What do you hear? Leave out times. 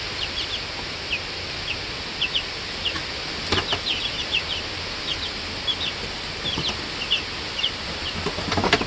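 Two-week-old baby chicks peeping: many short, high chirps in quick succession, each sliding down in pitch.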